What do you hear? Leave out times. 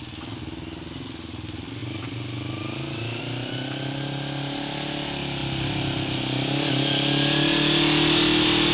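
Kawasaki sport motorcycle's engine pulling away in first gear, its pitch rising and falling as the rider speeds up and eases off.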